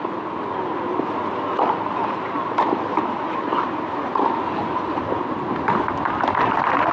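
Tennis ball knocks on a clay court: a few sharp, separate pops over a low crowd hush. Near the end comes a quicker run of knocks under rising crowd noise.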